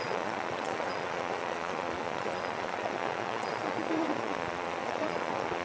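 Mountain stream running over rocks: a steady rush of water.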